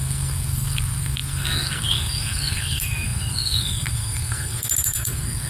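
Abu Garcia Black Max 10 spinning reel clicking in a quick run of sharp mechanical clicks about four and a half seconds in, and again at the very end, as the reel is worked by hand; faint chirps and a low steady background noise before that.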